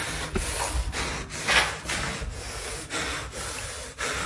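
Handling noise from a handheld phone being carried on the move: rhythmic rubbing and rustling bursts, about two a second.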